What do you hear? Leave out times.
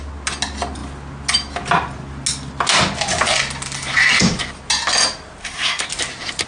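A scraper prying a large printed plastic skull off a 3D printer's bed: irregular scrapes, clicks and knocks of the blade against the bed and the print.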